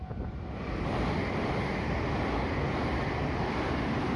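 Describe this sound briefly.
Electric train passing close by.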